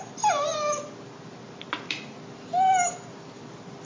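Greater Swiss Mountain Dog puppy whining in three short high-pitched cries, the longest sliding down in pitch. Two sharp clicks come about two seconds in.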